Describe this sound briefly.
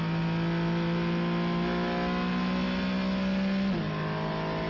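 Porsche GT4's flat-six engine heard from inside the cockpit at full throttle, revving up through the gears with a sudden drop in pitch at each upshift.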